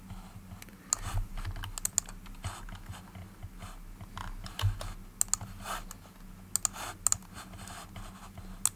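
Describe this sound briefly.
Irregular clicking of a computer mouse and keyboard during desk work, over a steady low electrical hum.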